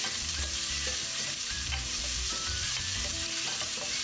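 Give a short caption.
Onion and tomato slices sizzling in hot oil in a nonstick wok, with a wooden spatula stirring and scraping through them. The sizzle is a steady loud hiss, with small clicks from the spatula.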